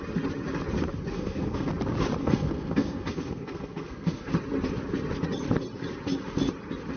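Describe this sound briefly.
Passenger train running at speed, heard from an open window of a coach.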